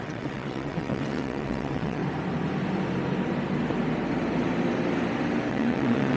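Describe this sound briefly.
Car engine hum and tyre-and-road noise heard from inside the cabin while driving slowly through town.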